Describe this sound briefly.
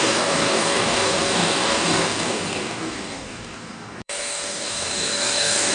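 Eureka Forbes 800-watt handheld vacuum cleaner running with a steady motor whine.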